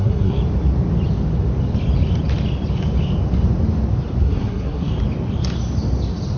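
Outdoor ambience of birds chirping in short calls over a steady low rumble, with a few sharp clicks as the drill rifle is caught and handled.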